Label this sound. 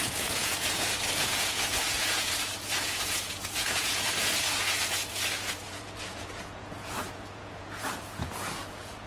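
plastic wrap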